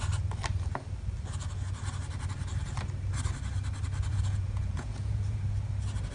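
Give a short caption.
A TWSBI Eco-T fountain pen's extra-fine steel nib writing on smooth 90gsm Clairefontaine paper: a light scratching of the nib, with a hint of feedback, in short strokes with small gaps between letters and words. A low, steady hum runs underneath.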